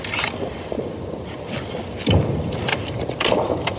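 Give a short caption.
Fireworks going off around the neighbourhood: scattered crackles over a constant low rumble.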